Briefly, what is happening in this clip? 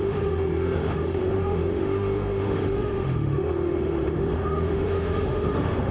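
Engine of a 2005 Honda 100 cc trail bike, a small air-cooled single-cylinder four-stroke, running steadily at a slow trail pace, its pitch wavering slightly with the throttle.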